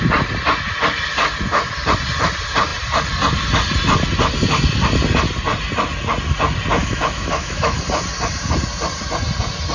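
Steam tank locomotive working past with a train: its exhaust beats come as sharp chuffs, about three to four a second and evenly spaced, over the low rumble of the carriages on the track.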